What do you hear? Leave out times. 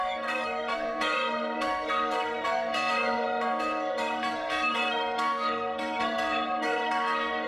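Three church bells swinging together in a wooden bell frame, heard up close inside the belfry, ringing a continuous full peal of overlapping strokes.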